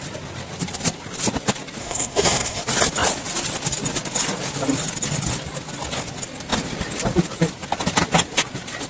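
Fine-tipped 0.2 technical pen scratching and tapping on paper as it draws small circles and spirals: faint, irregular ticks and scratches, with a busier patch about two seconds in.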